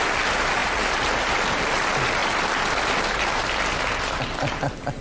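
Studio audience applauding, the applause dying away near the end into a few scattered claps.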